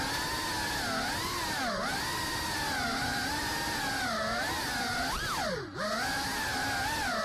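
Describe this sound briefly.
FPV drone's brushless motors and propellers whining, the pitch rising and falling with every throttle change.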